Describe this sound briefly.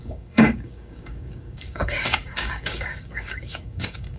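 A deck of oracle cards being shuffled by hand: faint, uneven rustling and soft clicking of the cards.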